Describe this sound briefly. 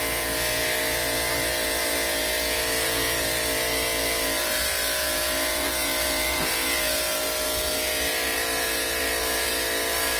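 Corded electric dog grooming clippers running with a steady, even buzz as they shave a small dog's coat.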